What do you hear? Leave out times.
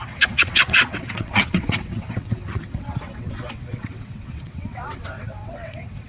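Horse's hoofbeats galloping on soft arena dirt during a barrel racing run, heard at a distance over a low steady rumble.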